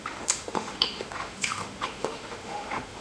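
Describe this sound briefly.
Close-miked eating.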